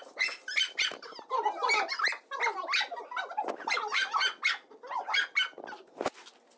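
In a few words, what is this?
dog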